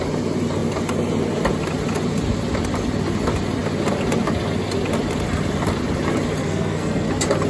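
Ride-on miniature train rolling along its track: a steady low rumble of wheels on rail under a constant low hum, with scattered faint clicks as the wheels run over the rail joints.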